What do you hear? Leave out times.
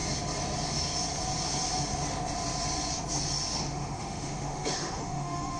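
Chennai Metro train running on an elevated track, heard from inside the carriage.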